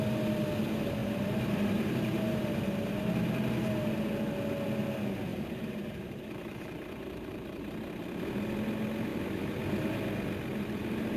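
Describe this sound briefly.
Mercedes-Benz Citaro facelift city bus's engine idling steadily while the bus stands still, with a faint wavering whine above it at times.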